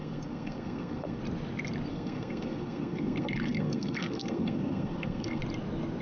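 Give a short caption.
Hydraulic fluid poured in a thin stream into a stainless steel pot.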